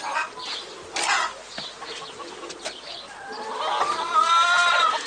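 A hen clucking in short calls, then one longer drawn-out call about three and a half seconds in.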